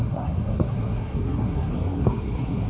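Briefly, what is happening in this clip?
A basketball bouncing on an outdoor hard court, heard as a handful of sharp, irregularly spaced thumps.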